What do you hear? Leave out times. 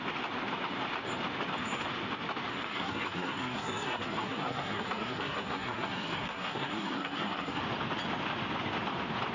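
Vintage railway passenger carriages and a guard's van rolling past, their wheels clattering over the rail joints. The sound holds steady.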